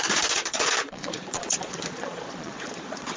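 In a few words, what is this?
hammer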